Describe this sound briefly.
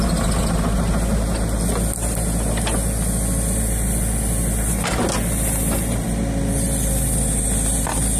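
New Holland Kobelco E50.2 mini excavator's diesel engine running steadily while its hydraulic tilting ditch bucket scrapes the bank. A few sharp knocks stand out.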